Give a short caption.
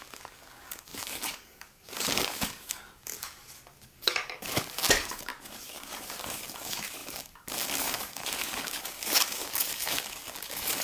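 Clear plastic bag crinkling and rustling in irregular bursts as a motorcycle helmet is pulled out of it.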